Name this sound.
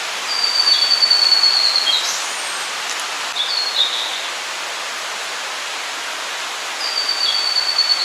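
stream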